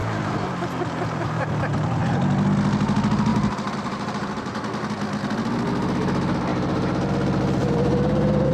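A motor vehicle's engine running, its speed changing, with the pitch climbing steadily over the last few seconds.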